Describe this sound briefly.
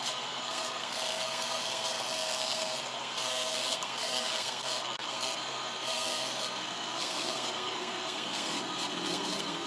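Electric motor spinning an abrasive disc, with a steady hum under the scratchy rasp of a carved wooden figure being sanded against the disc. The rasp comes and goes as the wood is pressed on and moved about.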